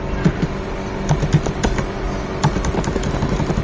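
Computer keyboard keys clicking in irregular strokes, some in quick runs, as text is typed and deleted with backspace.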